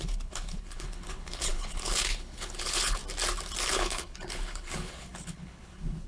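Foil trading-card pack wrapper being torn open and crinkled by gloved hands: a faint run of short, crisp rustling tears, loudest around the middle.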